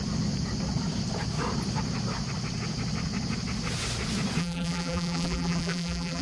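Retriever-type dogs panting in quick, repeated breaths, tongues out after digging and playing, with a brief rustle about three and a half seconds in.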